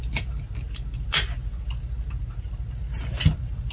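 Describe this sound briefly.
Small metal parts of a 1931 GE Telechron clock movement clicking and tapping as they are handled and fitted during reassembly.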